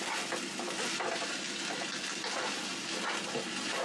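Rice and vegetables sizzling as they are stir-fried in a stainless steel wok, with irregular scraping and knocking strokes as the food is stirred and tossed.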